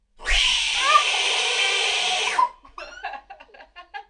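A loud, harsh vocal shriek lasting about two seconds, followed by a string of short, gliding yelps.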